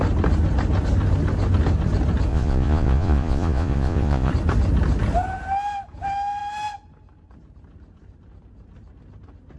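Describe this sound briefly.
A 15-inch-gauge miniature steam locomotive running, heard from the footplate with heavy wind buffeting on the microphone.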